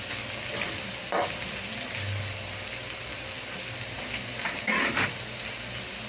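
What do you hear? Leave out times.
Carrot strips, bell pepper and onion frying in a wok with a steady sizzle. A metal spatula scrapes and clacks against the aluminium wok as they are stirred.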